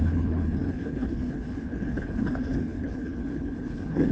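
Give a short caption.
A car driving along a street, heard from inside.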